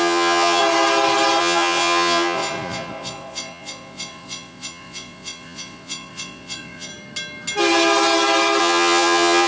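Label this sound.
crossing bell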